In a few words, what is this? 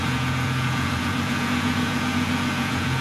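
car engine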